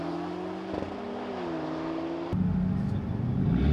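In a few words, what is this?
car engine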